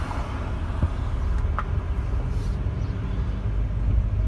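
Steady low rumble of a moving car's engine and tyres on the road.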